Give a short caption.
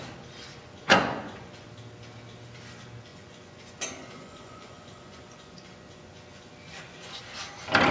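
A few clicks and knocks of metal parts being handled.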